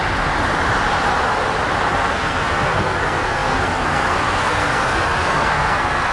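Steady outdoor traffic noise: an even road hum with no single vehicle standing out.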